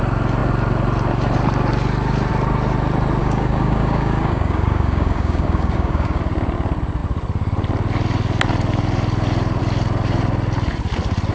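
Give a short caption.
Small Yamaha motorbike engine running as it is ridden slowly over a muddy, rutted dirt road.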